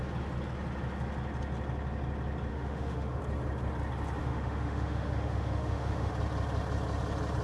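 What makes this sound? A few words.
diesel truck engine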